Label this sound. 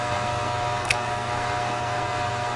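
machine hum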